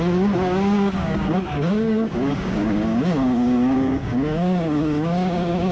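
Motocross bike engine revving hard as the rider rides the track, its pitch climbing and dropping several times as the throttle is opened and eased off, with short breaks where the throttle closes between gears.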